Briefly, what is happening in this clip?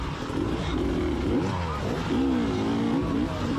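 Several enduro motorcycle engines revving up and down over and over, overlapping one another.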